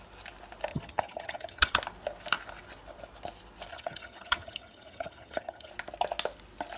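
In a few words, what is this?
stirring batter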